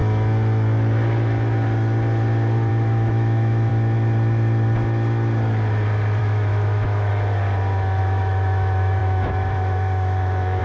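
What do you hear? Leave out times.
Tohatsu 25 outboard motor running steadily under way.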